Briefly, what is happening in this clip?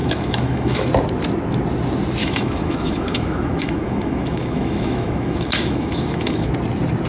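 Packaging and small parts being handled.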